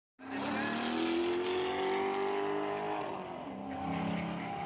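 Drift car engine running hard at high revs. It starts a moment in, its pitch climbs slowly, then drops about three seconds in.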